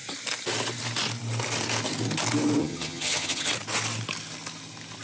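Plastic Maggi noodle wrappers crinkling and crackling irregularly as they are handled and opened, thinning out near the end.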